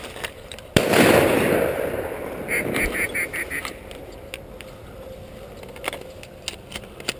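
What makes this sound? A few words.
shotgun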